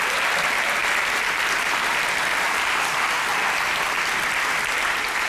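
Theatre audience applauding: dense, steady clapping from a large crowd, easing off slightly near the end.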